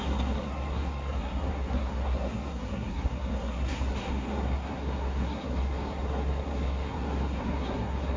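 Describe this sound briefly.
Heavy diesel earthmoving machinery running steadily with a deep, continuous engine rumble, and a couple of sharp knocks.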